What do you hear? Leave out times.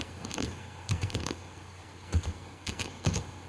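Typing on a computer keyboard.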